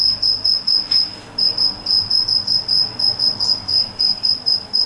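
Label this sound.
cricket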